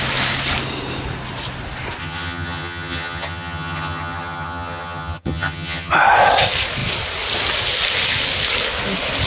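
Water spraying from a garden hose nozzle onto loose soil in a planting hole, settling the backfill around a newly planted tree's roots; the spray is faint through the middle and builds again in the last few seconds. A short, sharp, loud sound stands out a little past the middle.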